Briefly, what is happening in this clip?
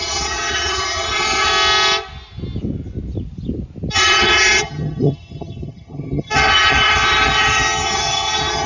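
Horn of a bus-type rail inspection car sounding three blasts as it approaches.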